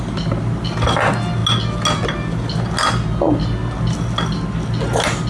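Coloured pencils and brushes clinking and tapping against a glass jar and a glass tabletop: about six separate light clinks, spread unevenly through the few seconds.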